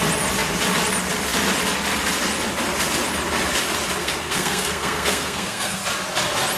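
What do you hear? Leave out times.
Darjeeling Himalayan Railway B-class steam locomotive working hard, its exhaust chuffing in an even beat with a hiss of steam.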